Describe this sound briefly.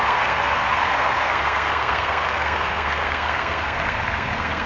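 Crowd applause fading out.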